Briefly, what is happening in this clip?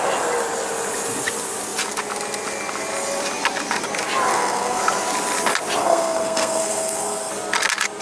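Sped-up workshop sounds of hand-cleaning a small engine on a bench: scattered sharp clicks and taps with light scraping and a thin buzzing.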